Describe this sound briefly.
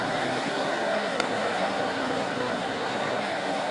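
Class 150 Sprinter diesel multiple unit running away along the line, its diesel engine note and rolling noise steady and slowly fading as the train recedes.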